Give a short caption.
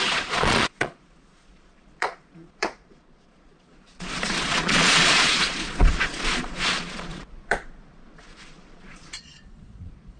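A dead tree being dragged along a gravel road, its dry branches scraping and crackling over the ground steadily for about half the time. After a short near-silent gap, a tarp rustles briefly as it is unfolded, and a few light clinks and taps follow.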